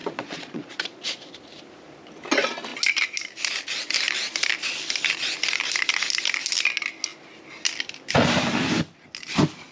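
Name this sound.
spray paint can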